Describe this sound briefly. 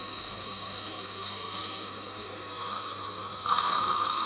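Dental suction tube in the patient's mouth hissing steadily as it draws air and fluid.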